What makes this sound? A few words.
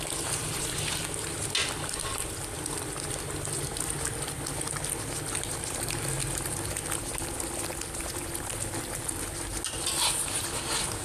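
cooking halwa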